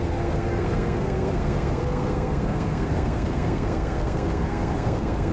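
Motorcycle engine running steadily at cruising speed on the road, with wind rushing over the rider's microphone. The engine note shifts slightly about a second in.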